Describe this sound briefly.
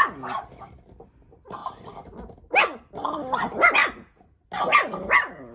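Puppies barking in many short high barks, often several in quick succession, with growling, as they react to a plush toy that makes noises.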